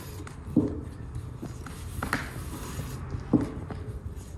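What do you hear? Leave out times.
Dough-making at a table.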